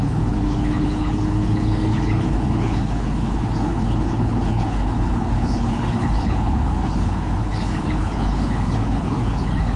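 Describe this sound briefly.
A steady low mechanical drone with a hum that slowly rises in pitch, and faint short high chirps over it.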